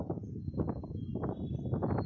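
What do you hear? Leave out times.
Wind buffeting the microphone in uneven gusts, a rough rumbling that dips and swells several times.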